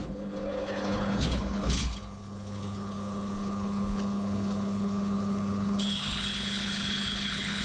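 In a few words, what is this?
grinding machine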